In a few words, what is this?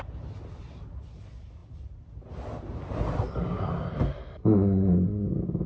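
keyboard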